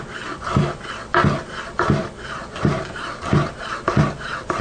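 Chef's knife slicing a bell pepper into julienne strips, each cut ending in a knock on the wooden cutting board: about eight even cuts, one every two-thirds of a second.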